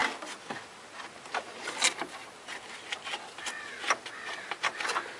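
Scattered light clicks, taps and scrapes of hand work on the plastic electric cooling-fan shroud and its wiring clip at the radiator.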